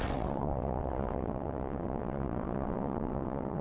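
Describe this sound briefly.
Whitewater rapids rushing around a kayak, a loud, steady rumble.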